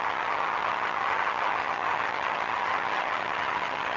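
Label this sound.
applause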